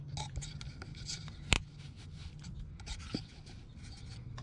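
Hands working plastic hoses and connectors on a Nissan Frontier's EVAP canister: rubbing and scraping with scattered small clicks, and one sharp click about one and a half seconds in. A steady low hum runs underneath.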